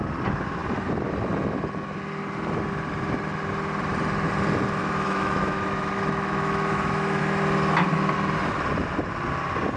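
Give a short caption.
Hein-Werner C12HD crawler excavator's engine running under load while the machine works its hydraulics and moves on its steel tracks, with scattered knocks and clanks.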